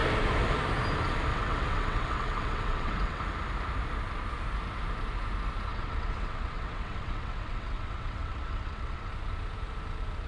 zugeinfahrt, mittags
- soundmap nrw
project: social ambiences/ listen to the people - in & outdoor nearfield recordings
bahnlinie, nahe güterbahnhof